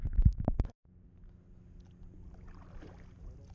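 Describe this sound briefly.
Muffled underwater rumbling and splashing with sharp knocks while a bass is held in the water for release.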